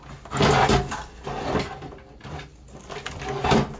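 Handling noise of a PC power supply and its cables being pushed into place inside a computer case: irregular scrapes and knocks, loudest about a second in and again near the end.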